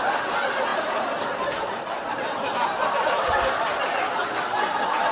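Audience laughing, a steady wash of laughter from a crowd that holds at much the same level throughout.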